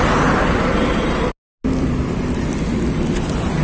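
Steady road traffic noise from passing vehicles, a continuous hiss and rumble without distinct events. It cuts out completely for a split second about one and a half seconds in, then carries on slightly quieter.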